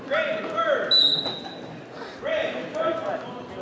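A referee's whistle blows once about a second in, one steady high note lasting under a second. Before and after it come loud shouts from coaches and spectators.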